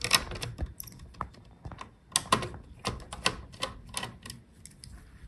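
Small screwdriver taking out the motherboard screws of a Dell Latitude 3140 laptop: a run of light, irregular clicks and ticks as the bit turns in the screw heads and taps the metal.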